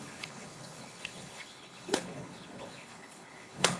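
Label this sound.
badminton racket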